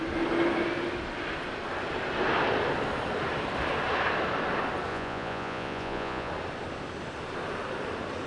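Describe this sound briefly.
Boeing 777 jet engines running loud during the landing rollout on a wet runway, swelling and easing in two big surges.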